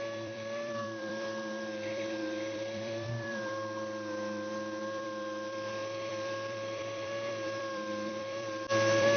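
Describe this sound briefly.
Random orbital sander with a 180-grit disc running steadily against a car body panel, feather-edging a body-filler repair: a steady whine that wavers slightly as it is worked.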